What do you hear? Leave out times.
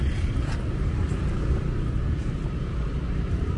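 Outdoor street ambience dominated by a low, uneven rumble of wind buffeting the microphone, with faint traffic noise.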